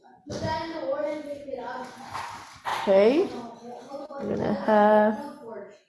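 A person's voice, wordless or indistinct, in a few drawn-out pitched sounds; one drops sharply in pitch about two and a half seconds in, and another is held steady near the end.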